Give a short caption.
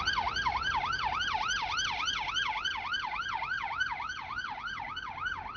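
Emergency vehicle sirens in city traffic.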